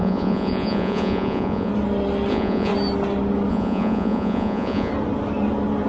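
Ponsse Elephant forwarder's 286 hp diesel engine running at a steady pitch while its loader crane swings. A short clatter near the end.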